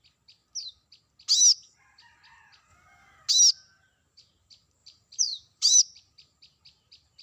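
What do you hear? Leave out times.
Brown-throated sunbird calling.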